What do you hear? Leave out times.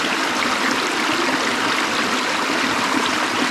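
Small woodland stream spilling over a low rocky cascade, a steady rush of water.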